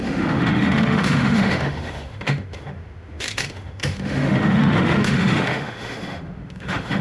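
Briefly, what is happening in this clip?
Plastic toy Thomas the Tank Engine rolling on a wooden tabletop.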